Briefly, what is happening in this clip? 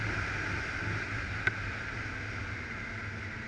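Snowmobile engine running under throttle as the sled rides across open snow.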